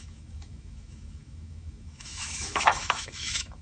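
A page of a paperback comic book being turned: a short paper rustle with a few crisp crackles a little after two seconds in, lasting about a second, over faint room tone.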